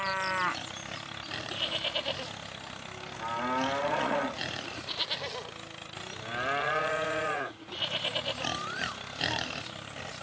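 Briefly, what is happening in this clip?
Cow mooing.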